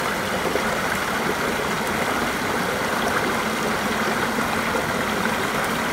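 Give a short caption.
Shallow stream running over rocks, a steady rush of water.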